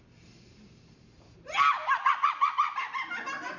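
A high voice making a rapid run of short yelping cries, about six a second, starting just under two seconds in and trailing off: a made-up noise for an improv 'Ball of Noise' acting exercise.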